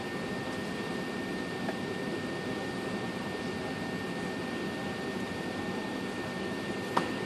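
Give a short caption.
Steady cabin hum inside an Airbus A380 on the ground, the drone of its engines and air conditioning.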